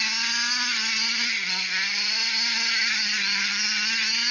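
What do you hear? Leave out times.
Small two-stroke petrol engine of an HPI Baja 5 RC buggy running with a high buzz, revved up and down over and over.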